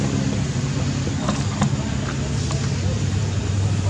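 A motor vehicle engine idling, a steady low hum, with a few faint ticks in the middle.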